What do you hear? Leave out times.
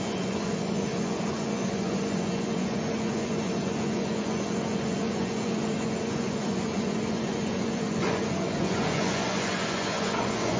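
Steady mechanical hum with a low drone from the hydraulic equipment working an Airbus A380's landing gear during a retraction test.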